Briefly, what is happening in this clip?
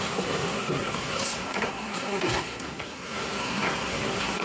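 PET preform injection moulding machine running through a cycle on a six-cavity mould: a steady mechanical hum and hiss while the mould is closed, with a deeper low hum that drops away early.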